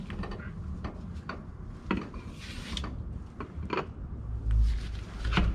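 Scattered light clicks, clinks and knocks of tools and metal engine parts being handled during work on a Detroit 6-71 diesel's pistons and liners.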